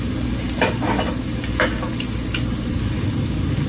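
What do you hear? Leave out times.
Shrimp sizzling in a nonstick frying pan while a knife and fork cut them into pieces, with sharp metal clicks and scrapes against the pan.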